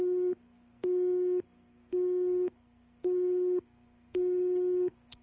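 Videotape slate beep tone: five steady, pitched beeps about once a second, the last a little longer, over a faint steady hum, then a short click near the end.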